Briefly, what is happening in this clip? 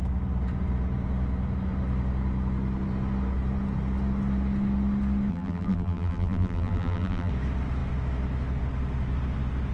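Kenworth K200 cabover truck's Cummins diesel engine running steadily as the truck pulls away and drives slowly.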